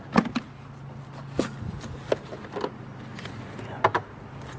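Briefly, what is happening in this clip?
Several sharp plastic clacks and knocks at irregular intervals as the removed heater and blower unit housings from a Mazda 626 are handled and pulled apart, over a steady low hum.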